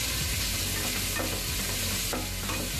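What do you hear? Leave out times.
Chopped onions sizzling in hot oil in a pan while a wooden spatula stirs them.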